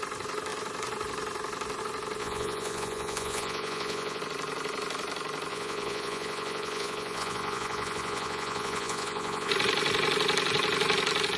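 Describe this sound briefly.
Model horizontal mill steam engine running steadily under steam.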